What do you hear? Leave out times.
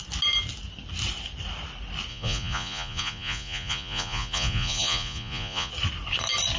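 Gloved hands mixing and kneading soft cookie dough in a glass mixing bowl: scattered small clicks and clinks against the glass.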